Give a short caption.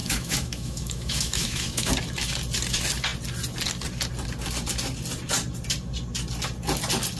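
Hot milk near the boil in a cast iron skillet, popping and crackling irregularly around a block of cream cheese, with a few louder pops. A low steady hum runs underneath.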